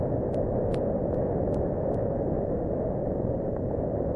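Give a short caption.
Steady low rumble of wind buffeting and rolling noise on a camera travelling along a tarmac path.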